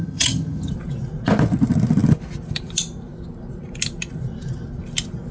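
A Micarta fidget slider clicking as its halves are snapped from one position to the other. There are single sharp clicks about once a second, and a quick clatter of several clicks just under one and a half seconds in, which is the loudest moment.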